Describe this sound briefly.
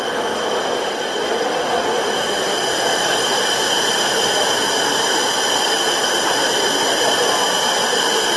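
A large bank of small electric rod actuators driving a grid of pads up and down together.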